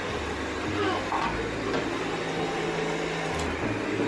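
Cordless stick vacuum running steadily on carpet, with a sharp knock near the end.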